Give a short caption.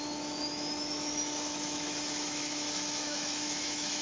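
Four-spindle CNC router running: a loud, steady machine noise with a whine.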